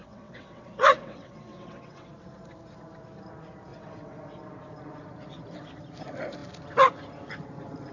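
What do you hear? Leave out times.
Dog barking in short, sharp barks during play.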